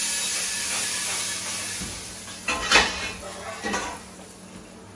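Steady hiss from inside a hot commercial oven holding a metal tray of buttered cauliflower and courgettes. It is followed by three sharp metal knocks about three seconds in, the middle one the loudest.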